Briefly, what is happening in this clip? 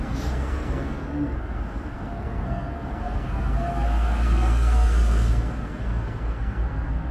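Road traffic on a busy street: cars passing steadily.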